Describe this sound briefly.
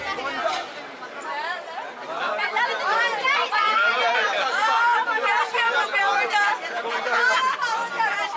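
A crowd of people chattering, many voices talking over one another at once.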